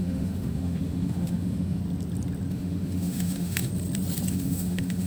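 Steady low background hum with a few faint, sharp clicks scattered through the second half; no firecracker goes off.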